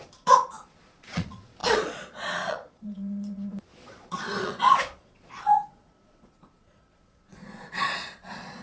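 A smartphone vibrating once, a short steady low buzz about two and a half seconds in, marking an incoming message. Around it come several short, sharp breaths and gasps from a person.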